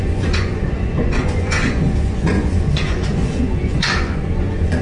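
A handful of irregular light clicks and knocks from a DSLR being fitted onto a Joby GorillaPod's plastic ball-jointed legs, the sharpest about four seconds in, over a steady low hum.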